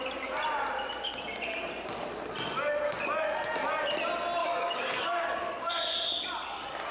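A basketball bouncing on a gym's hardwood floor during play, with sneakers squeaking on the floor and the crowd's voices in the background.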